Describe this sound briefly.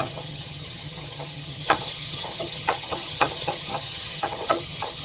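Chopped onion, capsicum and tomato sizzling as they sauté in butter in a nonstick frying pan.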